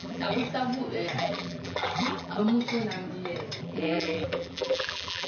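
Metal utensils and cookware clinking and scraping against pots and dishes, many quick clinks in a row.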